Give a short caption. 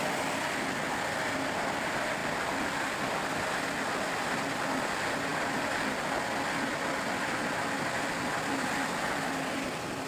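Veneer peeling line machinery in a plywood mill running with a loud, steady mechanical noise and a steady hum.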